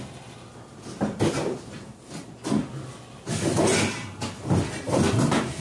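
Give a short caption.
Cardboard and packing material rustling and scraping in irregular bursts, with short knocks, as cooker parts are dug out of a shipping box.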